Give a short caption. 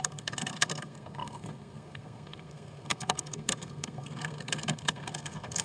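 Quick clusters of clicks, taps and rattles from hand tools and parts inside the open car door as the window regulator is worked on, over a low steady hum.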